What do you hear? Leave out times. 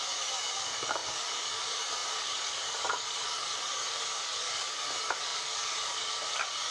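Large vertical band saw running and cutting lengthwise through a log: a loud, steady hiss of the blade in the wood, with a few faint clicks and knocks now and then.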